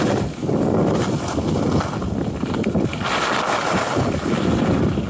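Wind buffeting the microphone, mixed with the hiss and scrape of skis sliding over groomed snow on a downhill run, swelling and easing with the turns.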